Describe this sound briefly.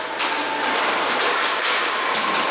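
Automatic pouch-packing machine and its conveyor running, a continuous mechanical clatter with many short knocks as it turns out sealed pouches.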